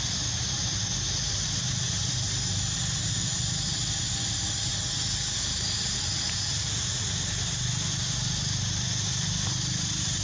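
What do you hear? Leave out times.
Steady outdoor ambience.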